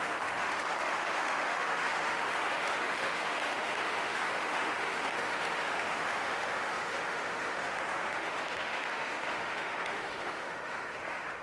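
A large audience applauding steadily, tapering off over the last couple of seconds.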